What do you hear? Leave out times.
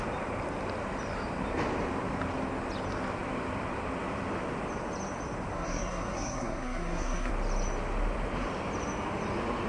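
Street ambience: a steady hum of traffic.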